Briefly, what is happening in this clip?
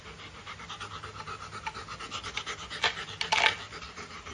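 Golden retriever panting while gnawing a carabao horn chew.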